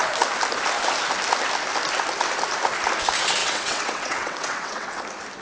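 Crowd applause: many hands clapping densely, fading away near the end.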